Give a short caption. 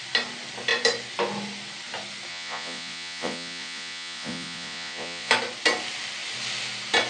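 Chopped green capsicum frying in a metal kadai over a gas flame: a steady sizzle, broken by irregular clicks and scrapes as a slotted steel spatula stirs and knocks against the pan.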